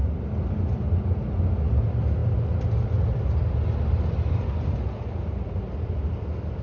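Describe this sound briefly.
Inside a moving Scania Enviro 400 MMC double-decker bus: steady low rumble of the diesel engine and road noise.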